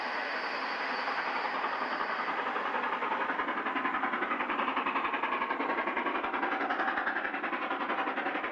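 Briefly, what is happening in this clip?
LMS Stanier Class 8F two-cylinder 2-8-0 steam locomotive working hard up a gradient under load, its chimney exhaust blasting loudly and continuously along with the running of its train.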